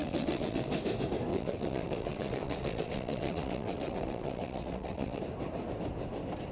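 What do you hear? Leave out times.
Garden-scale model train running on its track, heard from aboard: a multi-note chime whistle sounds briefly and cuts off.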